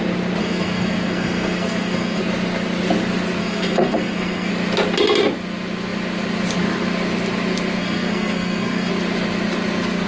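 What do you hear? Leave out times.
A small electric motor hums steadily.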